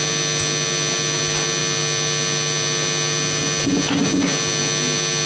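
Steady electrical mains hum on the recording. About three and a half seconds in, a brief sound comes in three quick pulses.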